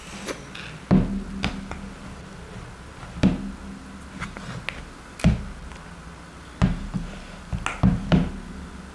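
Spoon knocking and scraping against a plastic mixing bowl of cookie dough: about seven short, sharp taps at irregular intervals, the loudest near the start and again towards the end.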